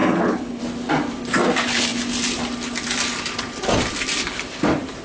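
Boxer puppies playing on a tile floor: scattered sharp knocks and clatters with scuffling, the loudest just after the start, over a steady low hum.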